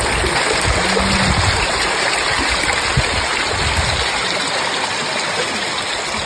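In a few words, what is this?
creek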